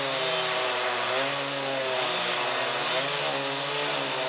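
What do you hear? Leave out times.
Chainsaw running continuously while cutting a felled birch log into rounds.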